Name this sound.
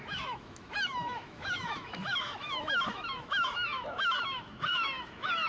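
animal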